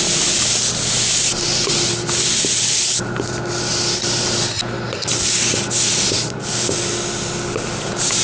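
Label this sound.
rasping noise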